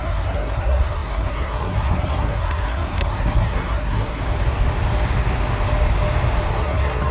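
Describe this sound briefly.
EP1M electric locomotive hauling a passenger train slowly toward the listener over station points.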